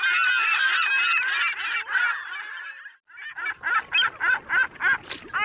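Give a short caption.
Gulls calling in runs of quick, repeated, honking notes, with several birds calling over one another at times.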